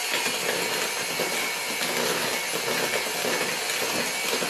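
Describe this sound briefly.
Electric hand mixer running steadily, its beaters churning thick cake batter in a bowl while flour is spooned in.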